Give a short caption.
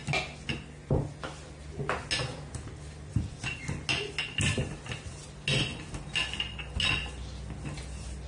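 Wooden rolling pin knocking and clacking against the work surface while rolling out a sheet of dough: an irregular run of light knocks.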